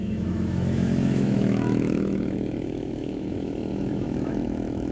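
Engine and road noise heard from inside a moving car. A motor scooter passes close by in the first two seconds, and its engine is the loudest part before it fades away.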